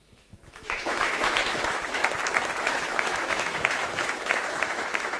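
A large audience applauding, the clapping starting about a second in.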